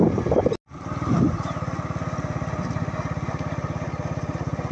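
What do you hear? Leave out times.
Engine of the vehicle carrying the camera, running steadily at cruising speed with a rapid, even low beat.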